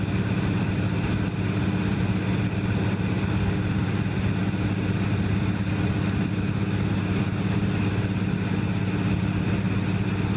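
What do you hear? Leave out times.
Engine and propeller of a de Havilland Canada DHC-2 Beaver floatplane droning steadily in flight, heard from inside the cabin.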